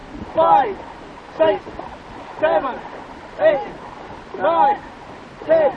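A man's voice calling out short counts about once a second, keeping time for the paddle strokes, over faint water and wind noise.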